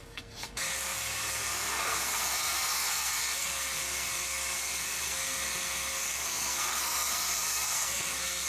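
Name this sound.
drill press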